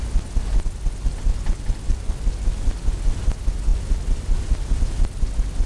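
Low throbbing hum, pulsing unevenly several times a second.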